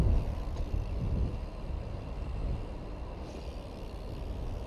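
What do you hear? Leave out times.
Wind rush on a GoPro's microphone and the low rumble of mountain-bike tyres rolling over asphalt.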